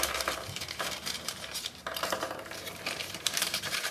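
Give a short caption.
Clear plastic bag crinkling as it is handled and opened, with small clicks and taps as tiny model-kit parts, tyres and a photo-etched brass fret, tumble out onto a wooden tabletop.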